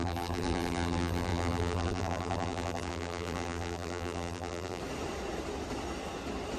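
Amtrak Coast Starlight passenger train passing at speed: the GE P42 diesel locomotives go by first, loudest about a second in, then the double-deck Superliner cars roll past with steady wheel-on-rail noise.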